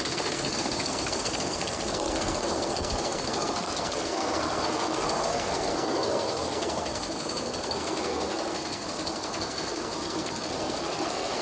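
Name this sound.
model train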